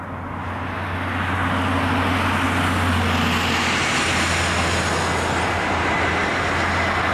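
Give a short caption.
Airbus A320 jet airliner on landing approach, its engines growing steadily louder as it nears.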